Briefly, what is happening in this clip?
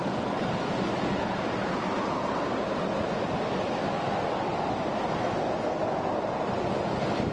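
Steam locomotive 45596 hauling a train of coaches past at speed, with a loud rushing clatter of wheels on the rails and a diesel locomotive on the rear.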